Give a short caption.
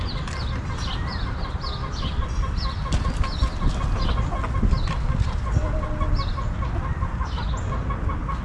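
Backyard hens clucking, with frequent short high chirps scattered throughout and a steady low rumble underneath.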